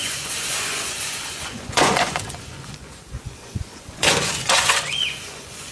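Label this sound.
sledgehammer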